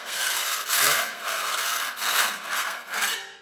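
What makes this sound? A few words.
wall scraper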